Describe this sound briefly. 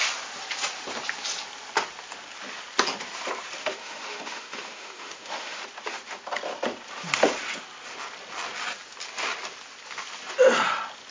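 Irregular metallic clinks, taps and knocks of hand tools and metal parts being handled in a car's engine bay as the diesel fuel filter bracket is fitted and the battery is set back in its tray. No engine is running.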